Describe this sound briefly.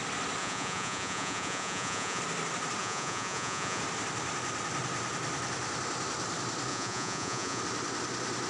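Multi-head industrial embroidery machinery running: a steady, dense mechanical clatter and hum with a constant high whine over it.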